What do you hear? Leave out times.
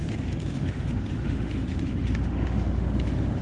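Flock of Australorp hens feeding, with scattered sharp pecking clicks over a steady low rumble.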